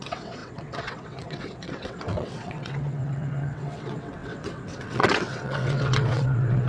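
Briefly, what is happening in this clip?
A cat chewing, with many small crisp clicks and crunches, over a steady low hum.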